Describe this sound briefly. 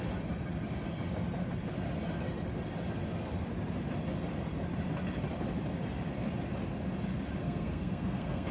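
Freight train of covered grain hopper cars rolling past close by: a steady rumble of steel wheels on the rails, with repeated clicks as the wheels pass over rail joints.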